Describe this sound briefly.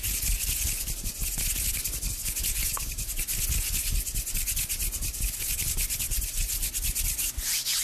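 Hands rubbing close to the microphone.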